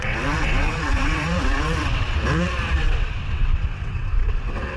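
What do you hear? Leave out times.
Yamaha YZ250 two-stroke motocross engine under hard riding, its revs climbing and dropping again and again through the corners.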